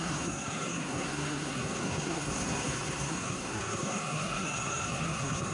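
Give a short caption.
ASAP Beaver SS ultralight's engine and propeller droning steadily in flight over a constant hiss, the pitch easing slightly lower over the span.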